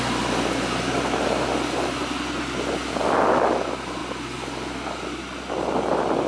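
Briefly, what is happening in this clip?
A motor running steadily with a low hum.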